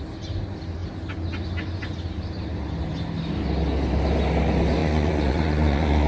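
Car engine running with a low steady hum, growing louder about halfway through.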